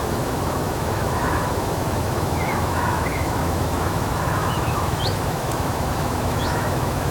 Dičiūnai, Lithuania, at sand quarry
Abandoned sand quarry. Soundscape.